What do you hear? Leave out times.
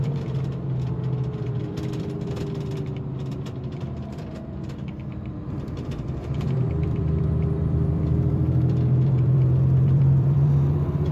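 Onboard sound of a 2008 VDL Bova Futura FHD120-365 coach's diesel engine and ZF gearbox, heard from inside the passenger cabin.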